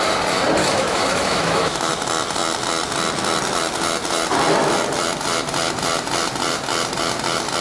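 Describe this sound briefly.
Car body plant noise from aluminium body assembly.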